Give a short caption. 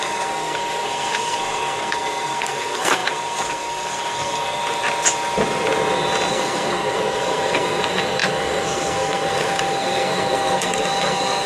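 Scattered small clicks and taps of hands handling and smoothing modeling compound along the belly seam of a walleye skin mount, over a steady background hum.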